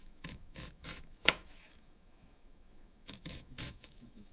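Kitchen knife slicing through an onion onto a plastic cutting board: about five cuts, a pause of roughly a second and a half, then three more.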